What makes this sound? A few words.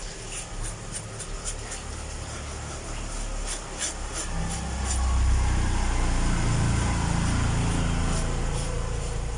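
brush scrubbing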